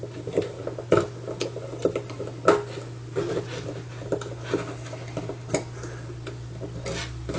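Mega Bloks plastic pieces clicking and tapping as hands fit a minion figure and its fishing rod onto the toy shark, a scattering of small sharp clicks over a steady low hum.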